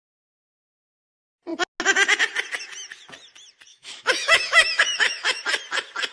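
High-pitched laughter in quick ha-ha pulses, starting about one and a half seconds in after a short silence, with a brief pause partway through.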